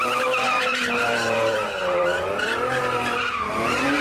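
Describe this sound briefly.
A car spinning donuts.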